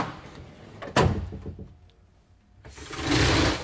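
A slide-out compartment tray on a fire truck shoved home, with two sharp clunks about a second apart. Near the end, a Gortite roll-up compartment door is pulled down, rattling for about a second.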